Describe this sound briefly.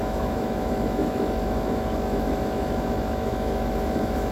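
A steady, buzzy electrical hum made of many even tones.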